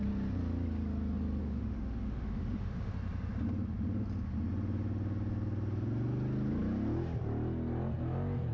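ATV engine running while riding on a dirt trail. Near the end its pitch rises and then swings up and down several times as the throttle is worked.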